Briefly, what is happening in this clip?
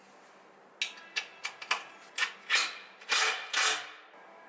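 Heavy steel plates and flat steel leg extensions clanking and scraping against each other and a steel workbench as they are handled and fitted together.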